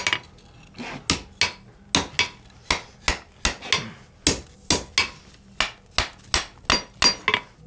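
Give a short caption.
A blacksmith's hand hammer striking hot wrought iron on an anvil.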